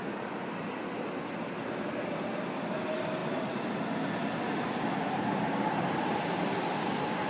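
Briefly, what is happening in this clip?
São Paulo Metro K-series train running along the tracks: a steady rolling rumble of wheels on rails with a faint motor whine.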